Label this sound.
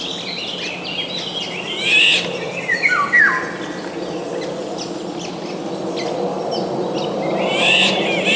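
songbird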